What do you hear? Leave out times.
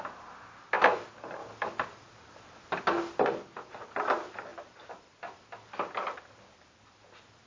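Plastic cowl panel under a Ford Freestar's hood being handled and pressed down by hand: a series of irregular plastic knocks and rattles.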